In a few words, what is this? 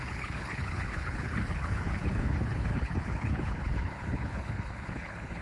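truck engine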